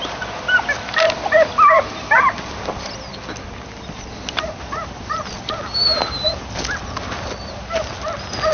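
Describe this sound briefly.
Fox-hunting hounds yelping in quick runs of short, repeated cries, giving tongue as they run a trail through the brush.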